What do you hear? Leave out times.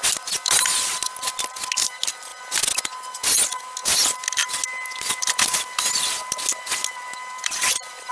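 Irregular clicks, taps and short scrapes of hand tools and scrap wood being handled on a workbench, over a faint steady tone.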